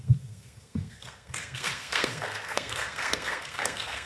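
A single thump against the table microphone, then audience applause from about a second in: light, scattered clapping that follows the end of a speaker's remarks.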